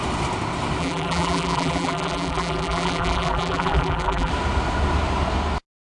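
Freight train of loaded open box wagons, hauled by a Class 66 diesel locomotive, rolling past close by: a steady, loud rumble of wagon wheels on the rails. The sound cuts off suddenly near the end.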